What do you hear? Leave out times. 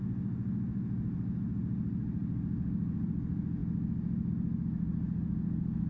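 Passenger train running along the track, heard from inside the carriage: a steady low rumble that holds an even level throughout.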